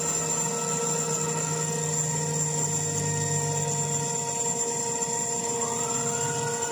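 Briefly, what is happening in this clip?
CNC router spindle milling a carbon steel plate, its cutter tracing a circular groove under coolant. A steady whine of several held tones over the cutting noise.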